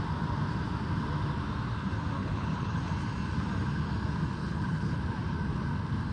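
Jet airliner running on the airport apron: a steady, unbroken noise with a faint steady whine.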